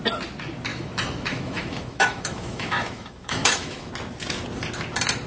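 Handwriting on a board during a lecture: quick, irregular taps and short scratches of the writing tool, with a brief stop about three and a half seconds in.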